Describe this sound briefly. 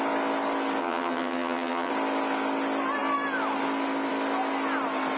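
Motorboat engine running steadily under load.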